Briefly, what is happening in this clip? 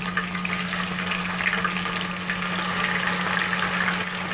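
Marinated chicken drumsticks and thighs frying in hot oil in a nonstick pan.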